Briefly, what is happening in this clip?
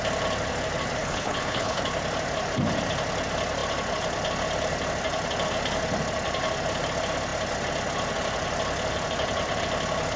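Cummins six-cylinder turbo diesel of a 1984 Kenworth dump truck idling steadily. A few brief knocks come through it.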